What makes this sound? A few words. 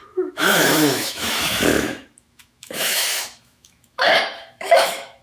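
person crying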